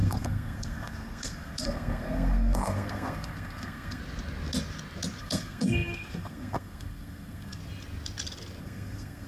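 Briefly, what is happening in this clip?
Irregular light clicks and taps, a few at a time.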